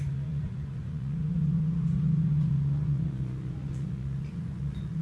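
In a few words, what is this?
machine hum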